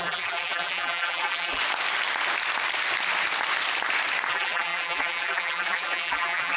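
Audience applauding, starting abruptly just after the start and going on steadily.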